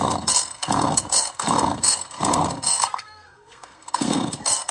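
G320 chainsaw being pull-started: six hard yanks of the recoil starter, four in quick succession, a short pause, then two more. The engine cranks with each pull but does not catch.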